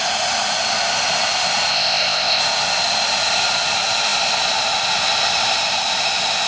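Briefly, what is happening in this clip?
Lockheed Martin F-35A Lightning II's single Pratt & Whitney F135 turbofan running on the ground.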